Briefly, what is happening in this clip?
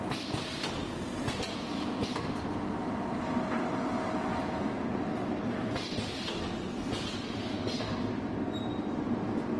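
Automatic L-sealing shrink wrapping machine running.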